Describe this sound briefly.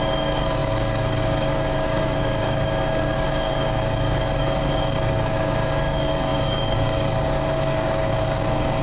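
Helicopter turbine and rotor noise heard inside the cabin during the takeoff run.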